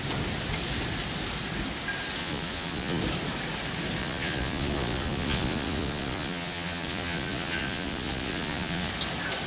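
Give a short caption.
Rain mixed with small hail pattering steadily on roof tiles and walls, with many sharp little ticks of hailstones striking.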